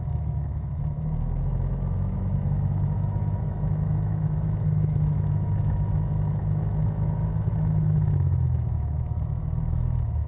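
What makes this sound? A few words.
scooter engine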